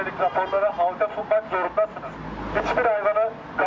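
A man's voice reading a statement aloud in Turkish through a megaphone, with a brief low rumble beneath it about two and a half seconds in.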